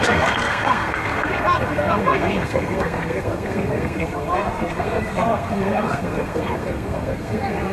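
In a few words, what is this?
scoring machine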